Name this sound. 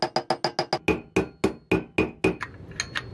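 hammer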